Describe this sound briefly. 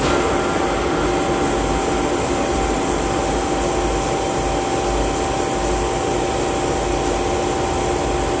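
Large electric motor running steadily, a constant hum with a steady whine over it.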